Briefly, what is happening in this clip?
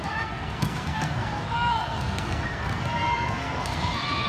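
Volleyball being struck back and forth on an indoor court, the hits heard as short thuds among the overlapping shouts and chatter of players and spectators in the hall.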